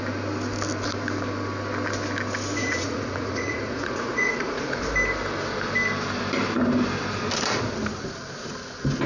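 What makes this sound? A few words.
microwave oven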